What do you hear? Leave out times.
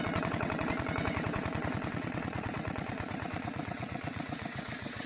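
Single-cylinder diesel engine of a Kirloskar pump set running with a fast, even chugging beat.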